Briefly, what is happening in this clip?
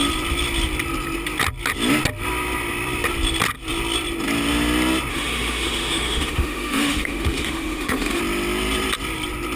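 Off-road motorcycle engine revving up and down over and over as the dirt bike climbs a rough trail, with frequent sharp knocks and clacks from the bike jolting over rocks and ruts.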